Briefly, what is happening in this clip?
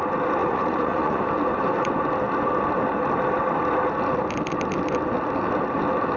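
Road bicycle rolling at about 24 mph in a pack.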